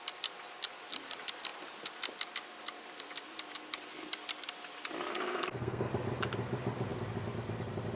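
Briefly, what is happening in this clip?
Tin snips cutting through the wire mesh of a wastebasket.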